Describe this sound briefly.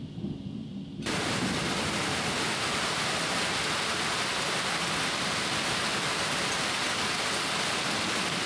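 A low thunder rumble.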